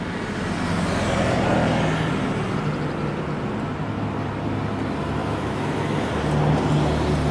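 Steady low rumble of vehicles or machinery with a low hum that strengthens over the last couple of seconds, cutting off suddenly near the end.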